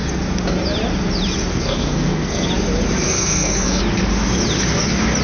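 Birds calling: a scattered series of short, high whistles that fall in pitch, over a faint steady low hum. Two sharp clicks come just before the end.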